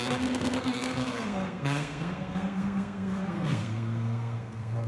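Toyota Mark II GX71's inline-six engine revving loudly on its exhaust in a road tunnel. The note is held high, then drops in two steps to a lower steady note about four seconds in, with a short rasp at each drop.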